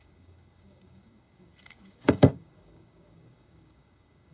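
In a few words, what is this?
glue gun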